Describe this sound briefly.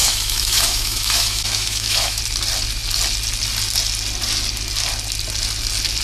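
Rice, almonds, pine nuts and onion sizzling in oil and melting butter in a nonstick pan as the rice is toasted before the broth goes in, stirred with a silicone spatula that scrapes the pan now and then.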